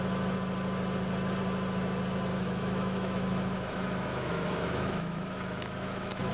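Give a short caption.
Car engine idling with a steady low hum, close at ground level by the wheel, with a few sharp cracks and crunches as things are crushed under the tyre.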